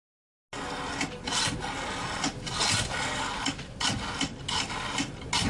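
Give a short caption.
A telephone's rotary dial being turned and run back, a rattling series of irregular clicks.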